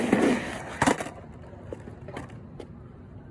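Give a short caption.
Skateboard on concrete: wheels rolling.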